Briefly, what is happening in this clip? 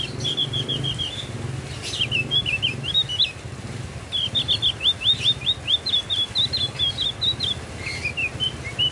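Javan grey-throated white-eye (opior jawa) singing.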